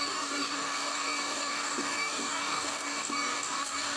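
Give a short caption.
Electric hand mixer running steadily, a constant motor whine as its twin beaters whip chilled cream in a metal bowl.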